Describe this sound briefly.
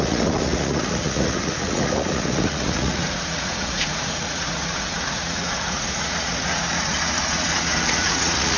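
Engine idling steadily.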